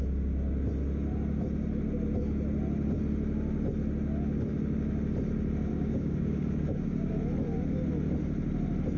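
Motorboat engine running steadily at speed, with voices calling faintly over it.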